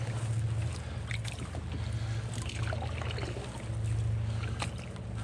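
Water splashing and rushing around a canoe on a fast, high river, with scattered short splashes over a steady low rumble.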